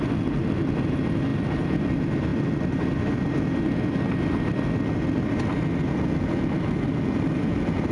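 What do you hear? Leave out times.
Steady cabin noise of a Boeing 737-800 climbing out after takeoff, heard from a seat over the wing: its CFM56-7B turbofans at climb power and the rush of air past the fuselage make a dense low rumble with a faint steady high whine.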